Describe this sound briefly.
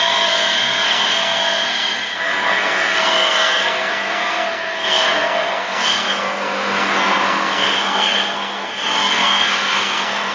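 Bench polisher motor running with its buffing mop spinning, and a stainless steel motorcycle silencer pressed against the mop in stretches of loud rubbing.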